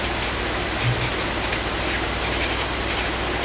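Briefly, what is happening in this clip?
Pen writing on paper: a run of short, faint scratching strokes as words are written, over a steady low hum.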